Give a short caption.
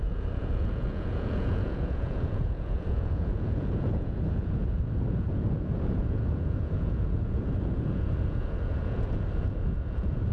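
Honda Beat scooter ridden steadily along the road: constant engine and road noise, with wind rumbling on the microphone.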